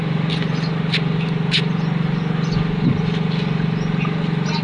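Empty plastic jerrycans knocking a few times as they are handled on a donkey's pack, over a steady low machine hum.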